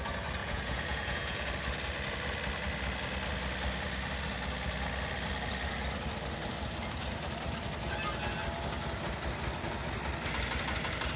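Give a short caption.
Horizontal single-cylinder diesel engine of a công nông three-wheeled farm truck idling steadily, an even rapid putter of firing strokes.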